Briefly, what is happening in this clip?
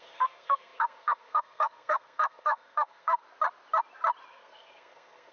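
Turkey yelping.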